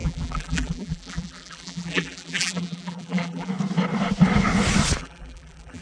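Dry fallen leaves crunching and rustling close to the microphone, with camera handling noise and sharp crackles, then dying away about two-thirds of the way through.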